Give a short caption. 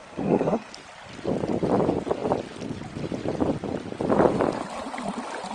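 Shallow mountain stream running over stones, a steady rush of water.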